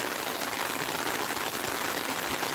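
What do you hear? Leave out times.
Heavy rain falling steadily onto open water: a dense, even hiss of countless drops that holds unchanged throughout.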